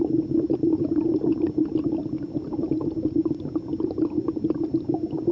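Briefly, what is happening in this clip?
Bubbling heard underwater, most likely a scuba diver's exhaled air streaming from the regulator.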